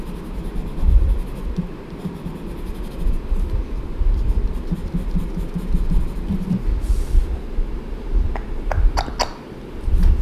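Pencil scratching on paper in short shading strokes, over a low rumble of the hand and paper moving on the desk. A few sharp clicks near the end.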